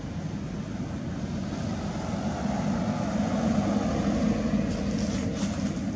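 Steady outdoor background rumble that swells and then eases over a few seconds, with a few short clicks near the end.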